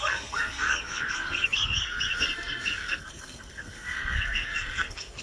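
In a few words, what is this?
laughter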